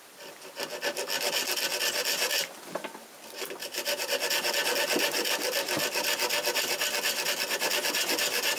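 Serrated back edge of a small homemade knife blade sawing a thin branch with quick back-and-forth strokes, a steady rasp of teeth on wood. The sawing stops for about a second near the third second, then goes on.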